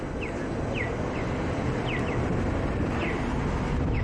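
City street traffic noise with wind rumbling on the microphone, growing louder toward the end. Short, high, falling chirps repeat irregularly over it.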